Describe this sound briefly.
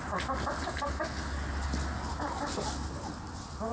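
Amrock chickens clucking.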